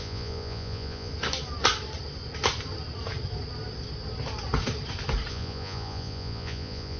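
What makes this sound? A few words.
insect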